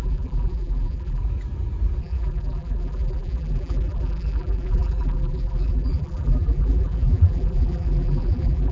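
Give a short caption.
Steady low rumble of a car driving in slow traffic: engine and tyre-on-road noise.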